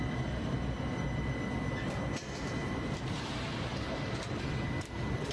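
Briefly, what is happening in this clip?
Four-strand PVC conduit pipe extrusion line running: a steady machine drone with a few fixed whining tones.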